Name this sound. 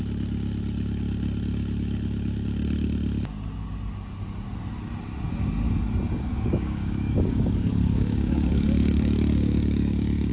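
car engine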